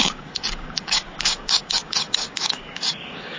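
Ferro rod being scraped hard with a striker to throw sparks onto lichen tinder: quick, sharp rasping strokes, about four a second, pausing briefly near the end.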